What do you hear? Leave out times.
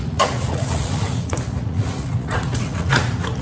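Pair of scissors used as a box cutter, slicing and scraping along the taped seam of a cardboard box: irregular snips, scrapes and rustles of tape and cardboard, over a low steady hum.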